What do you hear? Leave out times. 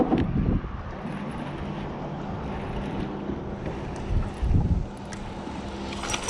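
Wind buffeting the microphone and water lapping at a fishing boat's hull, over a faint steady low hum, with scattered knocks.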